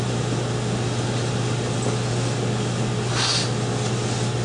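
Steady low hum of a room's electrical or ventilation noise, with one brief breathy, hissy noise about three and a half seconds in.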